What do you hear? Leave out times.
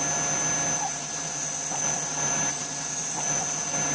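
Metal lathe running under power, turning a steel part, a steady gear whine with several held tones.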